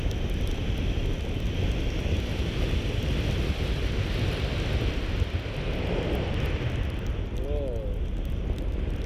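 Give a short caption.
Wind buffeting and rushing over an action camera's microphone in flight on a tandem paraglider: loud, steady, deep rumbling noise.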